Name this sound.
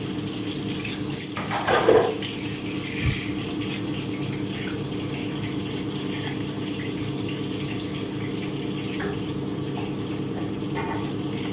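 kitchen noise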